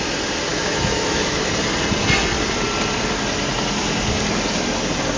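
Steady whooshing background noise, like a fan or air-conditioning unit running, with a faint click about two seconds in.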